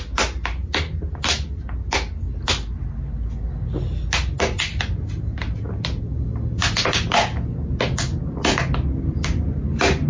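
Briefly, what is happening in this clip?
Someone gulping a drink down from a plastic water bottle.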